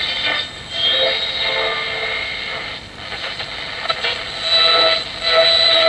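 Shortwave radio reception from a homebuilt slug-tuned receiver's speaker: hiss and faint station audio laced with steady whistling tones, fading out briefly twice. Near the end a wavering whistle comes in.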